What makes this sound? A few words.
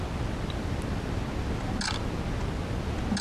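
camera shutter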